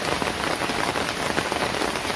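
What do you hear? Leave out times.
Steady rain falling on wet pavement and leaves: a dense, even patter of drops that holds the same level throughout, with no thunder.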